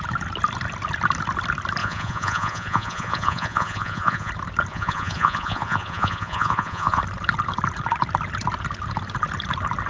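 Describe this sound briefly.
Shallow woodland creek trickling steadily over stones.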